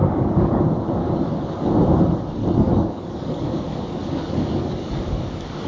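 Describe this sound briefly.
Thunderstorm: a long roll of thunder over steady rain.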